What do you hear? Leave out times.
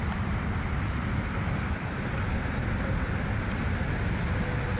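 Ford police SUV running as it drives slowly through the parking lot: a steady low engine and road rumble.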